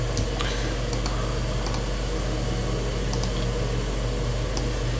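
Steady electrical hum and hiss of the recording setup, with a few faint computer mouse clicks scattered through, several in quick pairs.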